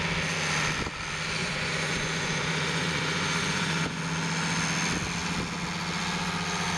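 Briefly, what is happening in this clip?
International 986 tractor's D436 six-cylinder diesel running as the tractor drives across gravel.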